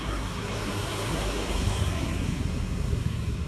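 A motor vehicle's engine running with a low rumble that swells to its loudest about two seconds in.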